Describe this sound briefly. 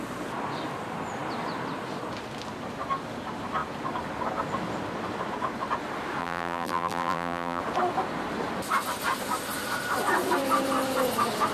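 Chickens clucking and calling.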